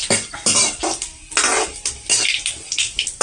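Steel ladle scraping and stirring in a steel kadai with quick repeated strokes, about two or three a second, turning a tempering of cumin, coriander seed, mustard and chilli in oil.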